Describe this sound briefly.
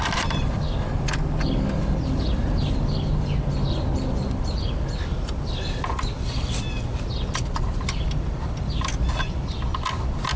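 Small metallic clicks and ticks of a hex key turning screws into a plastic radiator and engine guard, with a few sharper clicks. Birds chirp in the background.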